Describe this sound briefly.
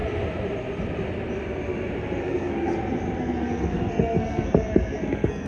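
Yokohama Municipal Subway 3000A-series train running through a tunnel: steady rumble of wheels on rail, with the tones of its Mitsubishi GTO-VVVF inverter and traction motors.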